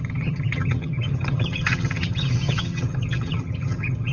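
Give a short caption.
Young ducklings peeping in high, rapid clusters, with scattered soft knocks from them moving about in the brooder.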